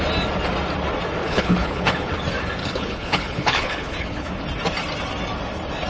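Pakistan Railways passenger coaches rolling past close by, with a steady rumble of wheels on rail. Several sharp clicks are heard as the wheels cross rail joints.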